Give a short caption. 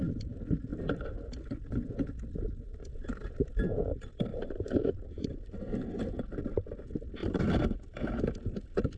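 Muffled water sloshing and gurgling, with scattered sharp clicks and knocks.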